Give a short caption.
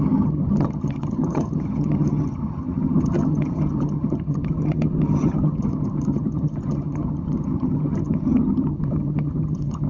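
Mountain bike rolling over a dirt trail, heard through a camera mounted on the bike: a steady rumble of knobby tyres and vibration.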